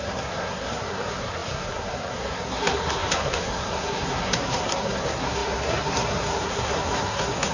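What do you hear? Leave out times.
Market bustle of voices over a steady low rumble.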